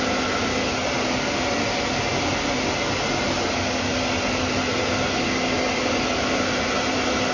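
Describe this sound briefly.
Hand-held hair dryer blowing steadily.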